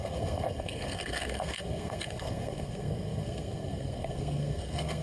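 Scattered light clicks and rustles as a dog-mounted action camera brushes through garden plants, over a faint background hum.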